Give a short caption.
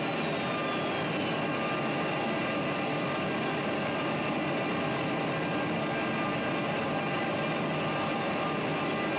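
CNC wood router at work: a steady high-speed spindle whine over the continuous hiss of the router bit cutting grooves in a wood panel.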